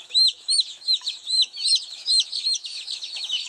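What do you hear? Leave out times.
A brooder full of two-day-old chicks, about eighty of them, peeping constantly: many high-pitched chirps overlapping in a dense, unbroken chorus.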